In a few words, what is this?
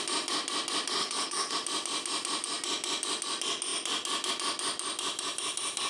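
hammer and graver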